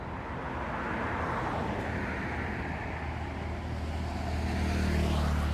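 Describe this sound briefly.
Motor vehicles passing on a nearby road. Their engine and tyre noise swells and fades.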